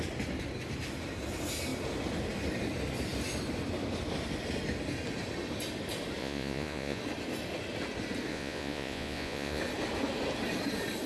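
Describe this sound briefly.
Freight cars of a mixed freight train rolling past at close range: pipe-loaded flatcars, tank cars and open hoppers, their wheels making a steady rumble on the rails with occasional clicks.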